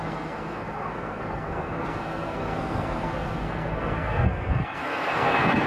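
Twin jet engines of a Boeing 767 freighter at takeoff power as it lifts off and climbs away: a steady jet noise that grows louder, with a brief low thump about four and a half seconds in and a high whine joining after it.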